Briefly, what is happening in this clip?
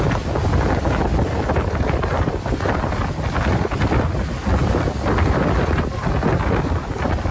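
Loud wind buffeting the microphone aboard a small open speedboat running at speed, an even rushing noise with the boat moving over the water beneath it.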